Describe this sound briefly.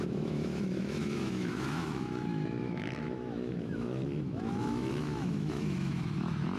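Motocross motorcycle engines revving hard and easing off, several at once, their pitch rising and falling as the bikes race over the dirt track.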